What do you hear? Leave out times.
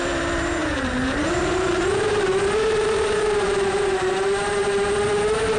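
Storm SRD280 racing quadcopter's motors and propellers whining loud and close from the onboard camera, the pitch wavering up and down with the throttle.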